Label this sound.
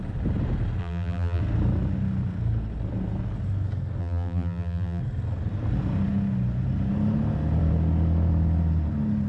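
outboard motor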